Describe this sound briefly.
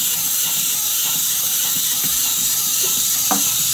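Clockwork motor of a small plastic wind-up walking toy running after being wound, a steady fast whirring with a few faint clicks.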